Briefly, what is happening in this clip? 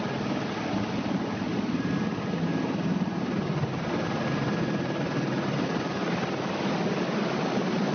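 Helicopter engine and rotor running, a loud steady noise with a thin high whine over it.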